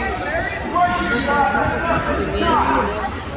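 Speech only: indistinct voices of people talking in a gymnasium, with no other clear sound.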